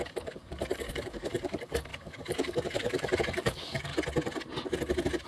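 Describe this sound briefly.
Hand scraper working the cast-iron base of a mini-lathe headstock to relieve a high spot: a few light clicks.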